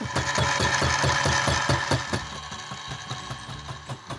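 Carbide-tooth fly cutter on a benchtop milling machine taking a facing cut across a steel hammer head, its single tooth striking the steel about five times a second over the steady run of the mill's motor. The strikes are loudest for the first two seconds or so, then fade.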